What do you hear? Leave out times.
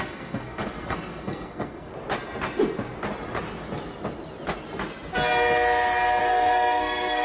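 Freight train running along the track.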